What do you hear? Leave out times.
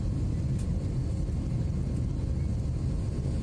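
Steady low roar of an Airbus A320 in its climb after takeoff, engine and airflow noise heard inside the passenger cabin, with a faint high steady tone over it.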